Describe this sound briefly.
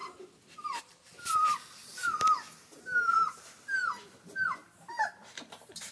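Newborn Central Asian shepherd puppies whimpering.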